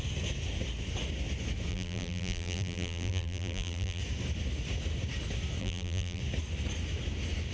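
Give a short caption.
Freight train of tank cars and covered hoppers rolling past at steady speed, a continuous rumble of wheels on the rails.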